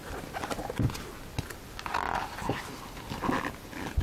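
Stiff, glossy pages of a large photobook album being turned by hand: a sharp thump about a second in, then a louder paper flap a little after two seconds, with lighter rustling around them.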